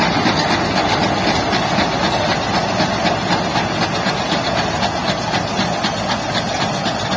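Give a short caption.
100 hp Caiman tractor's diesel engine running steadily as it pulls a New Holland 648 round baler, with the baler's machinery running too. The sound fades gradually as the rig moves away.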